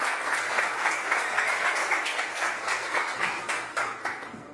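Small audience applauding, a steady patter of many hands clapping that thins out and dies away near the end.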